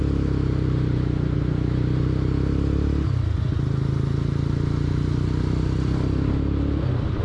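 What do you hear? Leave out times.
Mahindra Mojo's 295 cc single-cylinder engine and exhaust running as the bike rides through traffic.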